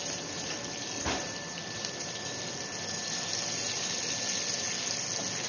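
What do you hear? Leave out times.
Onions and garlic sizzling in hot oil in a frying pan, a steady frying hiss with the oil spattering.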